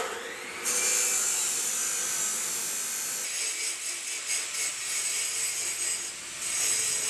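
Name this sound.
welding arc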